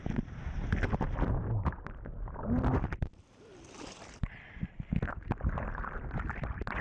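Seawater splashing and sloshing against an action camera held at water level in breaking surf, with lots of sharp little splashes. About three seconds in the sound drops and goes muffled, then whitewater fizzes over the camera.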